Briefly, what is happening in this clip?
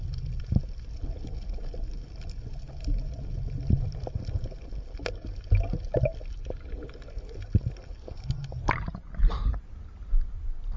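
Water rushing and gurgling around a camera carried underwater by a swimming diver, with scattered clicks and knocks.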